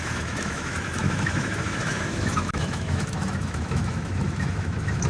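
Safari jeep driving on a dirt track, its engine running steadily under road and wind noise, heard from inside the moving vehicle.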